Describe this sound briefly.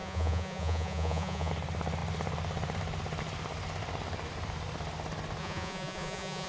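Sikorsky S-92A helicopter's rotors and twin turboshaft engines at take-off power as it lifts off and climbs out.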